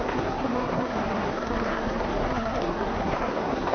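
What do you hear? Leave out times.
Stream flowing over rocks: a steady, even rush of running water.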